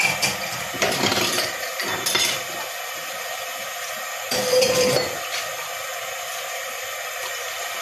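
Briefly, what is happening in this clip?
Hand dish-washing at a kitchen sink: plates and cutlery clink and clatter in short bursts, several times, over a steady hiss of running water.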